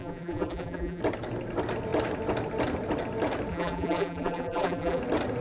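Domestic electric sewing machine stitching a zigzag seam, a fast even run of needle clicks that picks up a little about one and a half seconds in. These are the first stitches of the seam, sewn in reverse as a backstitch to lock them.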